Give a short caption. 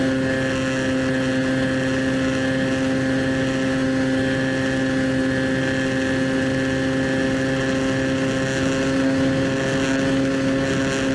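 Motor and propeller of an FPV Phantom radio-controlled airplane in flight, heard from the camera on board.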